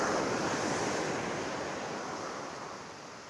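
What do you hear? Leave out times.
Sea surf breaking on the shore: a steady rush that swells and fades.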